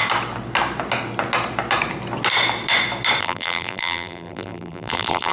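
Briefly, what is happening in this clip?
Metal spoon clinking against the sides of a glass bowl while stirring a thick mayonnaise-based sauce.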